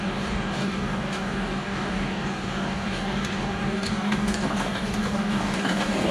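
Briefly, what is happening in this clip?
Fendt tractor's diesel engine running steadily while its front loader works.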